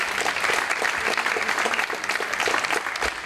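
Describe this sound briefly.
Audience applauding.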